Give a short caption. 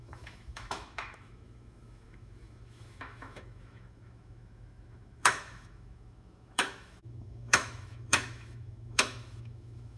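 Sharp clicks and knocks of hands handling fittings under a kitchen range hood: a few light ones.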